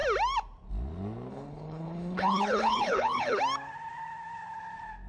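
Police car siren yelping in rapid up-and-down sweeps, twice, with a car engine revving up in between as the stuck car tries to pull out of the sand. The siren gives way to a steady high whine near the end.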